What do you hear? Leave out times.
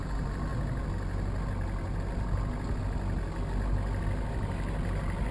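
Small fishing boat's engine running steadily at slow trolling speed, an even low hum.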